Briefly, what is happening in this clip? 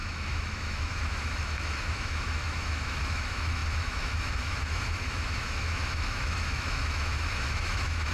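Motorcycle riding at road speed, heard from a camera on the bike.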